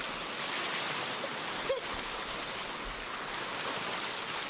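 Creek water pouring over a low concrete weir into a pool: a steady rushing.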